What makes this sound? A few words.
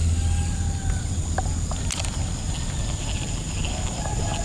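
animal call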